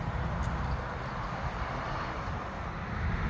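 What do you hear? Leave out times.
Tour boat's motor running steadily with wind and water noise as the boat cruises along the canal.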